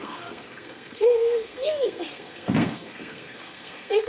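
A voice makes two short high-pitched sounds about a second in, then there is a single sharp knock a little past halfway, over a steady hiss.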